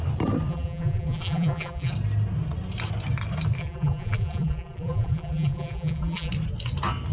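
Phone handling noise while crouching to tie a shoelace: rubbing and rustling against clothing, a sharp knock under half a second in, and a few small metallic clinks.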